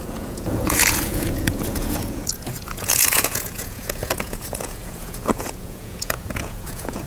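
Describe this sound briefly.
Crunchy hard corn taco shells being bitten and chewed.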